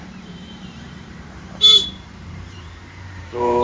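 A single short horn toot about two seconds in, over a low steady background hum; a woman's voice starts just before the end.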